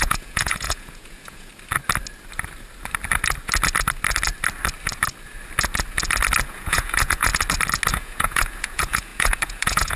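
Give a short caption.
Mountain bike rattling and clattering over stony quarry ground.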